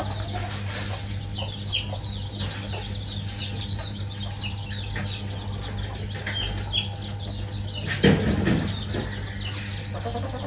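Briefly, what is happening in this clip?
Chickens in a pen: chicks peeping high and thinly throughout, with hens clucking.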